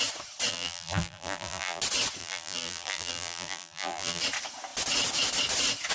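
Airless paint spray gun hissing in repeated short bursts, about one or two a second, as the trigger is pulled and released.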